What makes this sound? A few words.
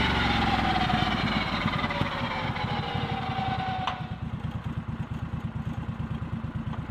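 sawmill engine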